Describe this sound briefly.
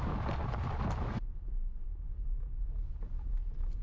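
Subaru on the move, heard as a steady low engine-and-tyre drone inside the car.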